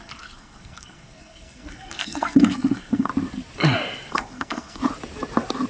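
Water poured into a metal knapsack sprayer's tank and sloshing in it. About one and a half seconds in come a run of knocks and clatter, the loudest early in the run, as the filter strainer in the tank's fill opening is handled.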